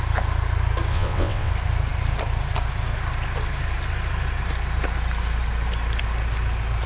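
Huskies eating soaked kibble from bowls: scattered small chewing and bowl clicks over a steady low rumble, with one sharper knock near the end.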